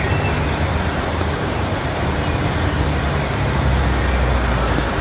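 Steady outdoor city background noise: a low rumble under an even hiss, with a few faint clicks.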